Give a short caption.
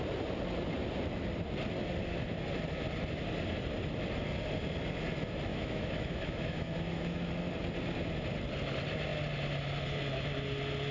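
Sports 2000 race car's four-cylinder Ford 2.0-litre engine at racing speed.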